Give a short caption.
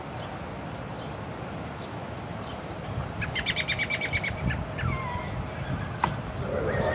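Birds chirping in open air.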